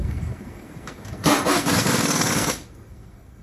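Pneumatic impact wrench rattling for just over a second, starting about a second in, running lug nuts onto a newly mounted wheel. A low rumble comes before it.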